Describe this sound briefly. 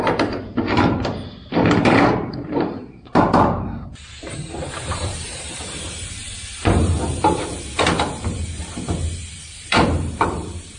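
Sharp metal knocks and clunks as parts and a huck bolt tool are handled against a truck's steel hood support bracket.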